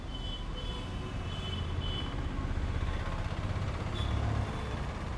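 Street traffic: a low vehicle engine rumble that swells and then falls away about four and a half seconds in, with a few short high-pitched beeps over it.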